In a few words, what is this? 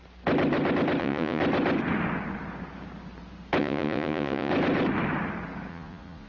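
machine gun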